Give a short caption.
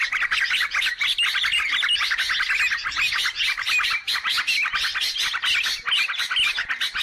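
Dense, continuous chorus of yellow-vented bulbuls (trucuk) and sooty-headed bulbuls (kutilang), many birds chattering and calling over one another, used as a bird-trapping lure recording.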